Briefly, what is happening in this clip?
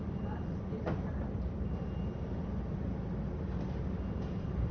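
Interior of a 2009 New Flyer DE40LF diesel-electric hybrid city bus in motion: its drivetrain runs with a steady low hum and a higher whine, amid cabin rattles and a few sharp knocks.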